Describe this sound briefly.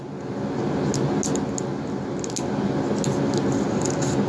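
Hands working at the plastic packaging of a pack of batteries to get them out: scattered sharp clicks and snips.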